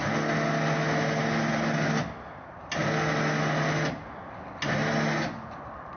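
Winch motor working a motorcycle loading ramp, running in three bursts that start and stop abruptly: a long one, a shorter one, then a brief one. A single sharp clunk follows near the end.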